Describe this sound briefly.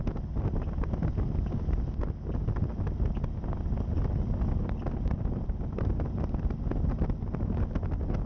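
Wind buffeting the microphone of a motorcycle riding at road speed, a steady low rumble of wind and engine with constant gusty flutter.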